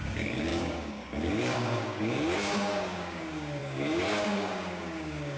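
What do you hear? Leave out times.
Mercedes-AMG A35's turbocharged 2.0-litre four-cylinder revved again and again in short blips through its exhaust, each rev rising quickly and falling back. A few sharp cracks come with some of the revs.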